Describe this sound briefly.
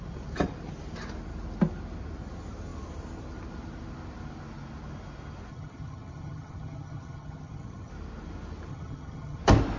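Seat Ibiza hatchback tailgate.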